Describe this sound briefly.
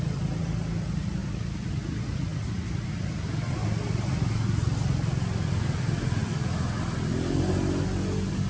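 A motor engine running steadily with a low rumble.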